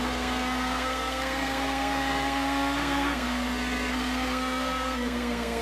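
BMW M3 GT race car's V8 engine heard from on board, pulling hard under acceleration: its pitch climbs steadily, drops at an upshift about three seconds in, climbs again, then falls away near the end before a quick jump in pitch.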